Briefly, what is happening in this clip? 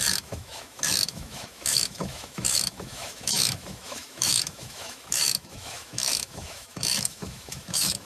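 Ratchet wrench with a 12 mm 12-point socket clicking as it backs out the steering wheel centre bolt, one burst of pawl clicks per return stroke.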